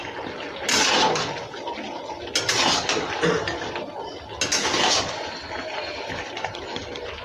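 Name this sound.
spatula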